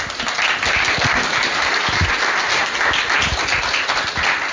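An audience applauding: the clapping builds up within the first second and then goes on steadily, fairly faint.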